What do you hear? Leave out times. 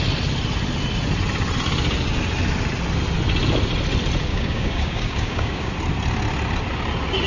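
Street traffic of passing auto-rickshaws and motorcycles.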